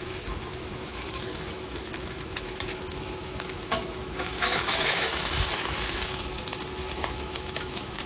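Corn tortilla tacos frying in oil on a flat-top griddle, sizzling quietly, with metal spatulas scraping and tapping on the steel plate as a taco is folded over.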